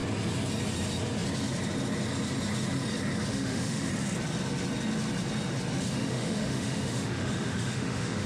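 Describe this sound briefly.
Meat band saw running steadily while it cuts a large jack crosswise into steaks, blade going through flesh and backbone.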